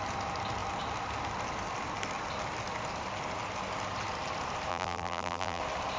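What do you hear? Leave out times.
HO-scale model freight train rolling along the track: a steady whirring rush of wheels on rail, with a few faint clicks.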